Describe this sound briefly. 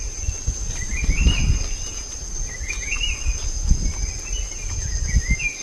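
Insects outdoors: a steady high-pitched drone.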